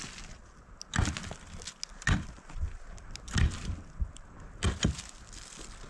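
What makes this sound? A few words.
pickaxe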